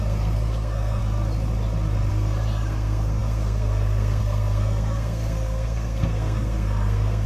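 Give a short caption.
Diesel engine of a JCB backhoe loader running steadily as its backhoe digs soil and loads it into a tractor trolley, a deep even drone that does not rise or fall.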